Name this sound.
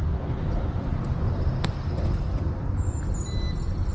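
wind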